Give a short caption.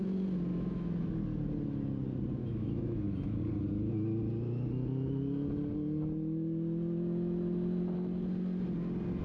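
Benelli TNT 600i's inline-four engine running under way, its revs repeatedly dropping and climbing again.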